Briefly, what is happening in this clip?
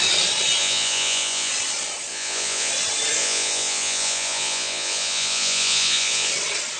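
Abrasive cut-off saw grinding through square steel tubing in long cuts with short breaks between.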